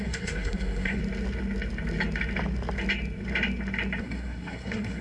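Car driving slowly, a steady low engine and road rumble heard from inside the cabin, with frequent light irregular ticks and rattles.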